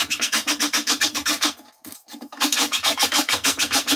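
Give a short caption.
Hand file rasping along a kitchen worktop's edging strip in quick, short, even strokes, trimming the strip flush with the worktop surface.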